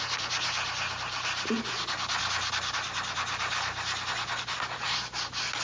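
Felt-tip marker scribbling on a paper worksheet in rapid back-and-forth strokes, colouring in a drawing; faint and scratchy.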